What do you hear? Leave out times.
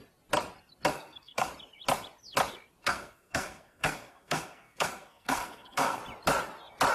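Hammer driving a nail into a wooden board overhead.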